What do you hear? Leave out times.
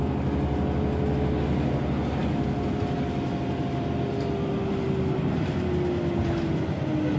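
Cabin sound of a 2007 New Flyer D60LFR articulated bus's Cummins ISM diesel and Allison B500R6 drivetrain pulling away from a stop.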